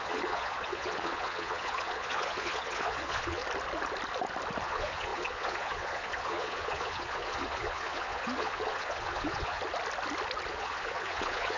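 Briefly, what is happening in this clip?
Shallow stream running steadily over rocks, a continuous rushing, trickling water sound.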